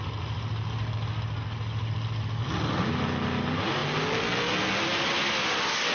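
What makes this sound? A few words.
race car engine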